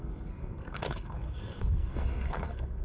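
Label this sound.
wind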